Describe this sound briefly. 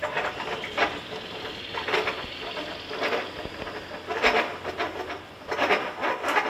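Flagpole halyard rope hauled hand over hand: irregular rasping strokes of rope running through the pulley as the flag is raised.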